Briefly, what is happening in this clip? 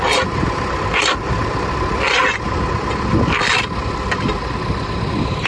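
Farm tractor engine running with a steady low rumble and a thin steady whine.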